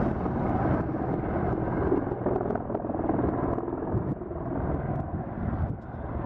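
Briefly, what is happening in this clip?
Bell Boeing MV-22 Osprey tiltrotor in helicopter mode, its twin proprotors giving a heavy, rapid rotor chop over turbine noise.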